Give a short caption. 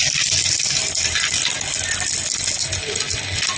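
A tilgul poli, a jaggery-and-sesame stuffed flatbread, sizzling on a hot griddle: a steady hiss with many small crackles.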